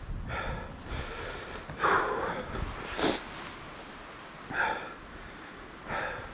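A man breathing hard from exertion, with gasping, half-voiced breaths and grunts about every second or so. The loudest come about two and three seconds in.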